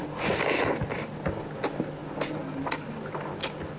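Close-up eating sounds: a brief slurp about half a second in, then sharp clicks of chewing, roughly one every half second.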